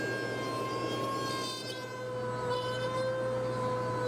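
A Dremel rotary tool cutting an opening in a wooden cabinet panel: a steady high-pitched motor whine that wavers slightly in pitch as the bit works through the wood.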